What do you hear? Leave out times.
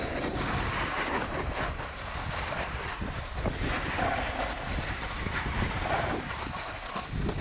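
Snowboard sliding and carving down a firm snow slope.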